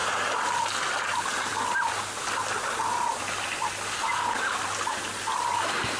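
A bird in the bush calling faintly, a short steady note repeated about once a second, over quiet background hiss.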